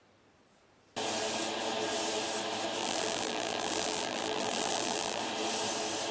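Paint being sprayed onto a small model part: a steady hiss over the hum of a motor, starting suddenly about one and a half seconds in and cutting off suddenly near the end, with a few brief dips in the hiss.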